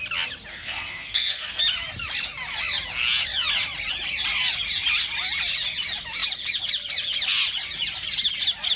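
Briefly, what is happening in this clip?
A flock of rose-ringed (Indian ringneck) parakeets screeching: rapid, repeated shrill calls that run on without a break.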